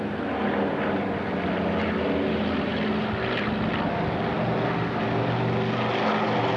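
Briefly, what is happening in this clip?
Radial piston engines of a low-flying B-17 Flying Fortress and other WWII bombers, a loud, steady propeller drone.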